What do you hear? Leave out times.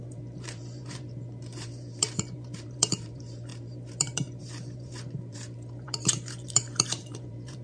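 A person chewing crisp cucumber slices, with many short crunches and clicks scattered through and a fork picking at the salad in a foil-lined dish. A steady low hum runs underneath.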